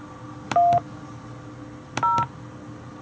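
Skype dial-pad keypress tones (DTMF) sent into an automated phone menu while a phone number is entered: two short two-tone beeps, a "1" about half a second in and a "0" about two seconds in, each starting with a click.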